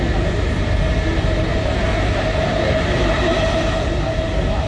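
Passenger train running along the line, heard from inside the carriage: a steady rumble with a constant hum-like tone over it.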